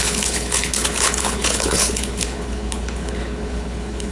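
Plastic wrapper of a sleeve of graham crackers crinkling faintly while fingers flick through the crackers, with small light clicks that thin out after about two seconds. A steady low hum runs underneath.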